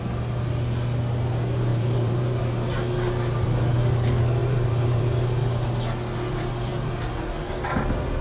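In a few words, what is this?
hum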